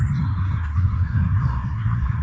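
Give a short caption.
Small birds chirping in short, high, repeated notes over a steady low rumble.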